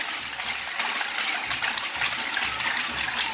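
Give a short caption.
Dense, steady metallic jingling and rattling from a troupe of dancers' costume bells and rattles as they dance.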